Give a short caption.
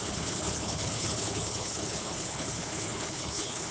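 Water gushing steadily from a tube well's outlet pipe into a pool, with an engine running steadily underneath.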